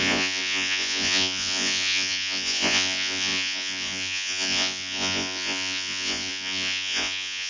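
Potato halves sizzling steadily as they fry in hot oil in a metal kadai, with a metal spatula scraping and clicking against the pan as they are stirred.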